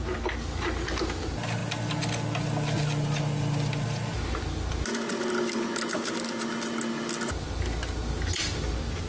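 Small clicks and taps of metal hardware being fitted by hand into a pine crib rail, with one sharp click about eight and a half seconds in.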